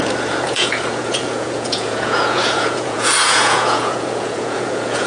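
Eating sounds from a man chewing a very spicy chicken wing: a few small wet mouth clicks, then about three seconds in a short hissing breath through his open mouth against the heat.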